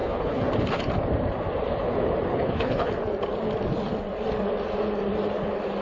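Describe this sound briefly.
RadMini electric bike in motion: a steady hub-motor hum whose pitch drifts slowly with speed, over wind and tyre noise.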